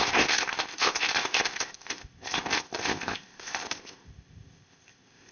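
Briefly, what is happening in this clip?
Foil wrapper of a Pokémon Sword and Shield booster pack being torn open and crinkled.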